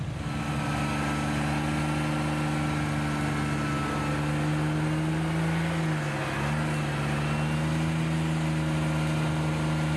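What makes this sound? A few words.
car engine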